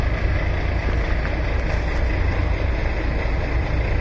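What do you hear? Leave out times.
Steady, uneven low rumble of wind buffeting the microphone, with a faint steady high-pitched tone behind it.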